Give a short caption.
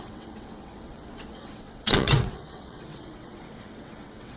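Wooden hotel closet doors being handled, giving three short bumps and knocks.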